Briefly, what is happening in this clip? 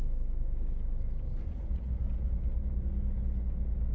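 Scania S500's V8 diesel engine running at low speed as the truck creeps forward and turns, heard from inside the cab.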